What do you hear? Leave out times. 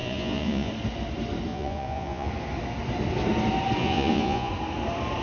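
521 series electric multiple unit pulling out and accelerating past: its motor whine rises steadily in pitch over the wheel and rail noise.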